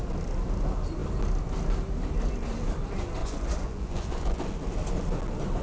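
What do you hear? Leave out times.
R188 subway car of a 7 express train running along the track, heard from inside the car: a steady rumble of wheels and running gear.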